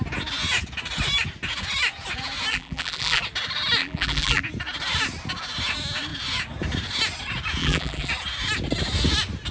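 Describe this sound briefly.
Many wetland birds calling at once, a dense chorus of short overlapping calls.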